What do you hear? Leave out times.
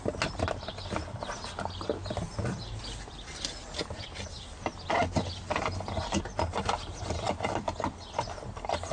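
Irregular plastic clicks and knocks as a Range Rover L322's interior rear-view mirror and the trim around its windscreen mount are handled and pressed into place.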